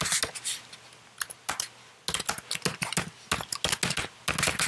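Typing on a computer keyboard: a few scattered keystrokes in the first two seconds, then a quick, steady run of keystrokes.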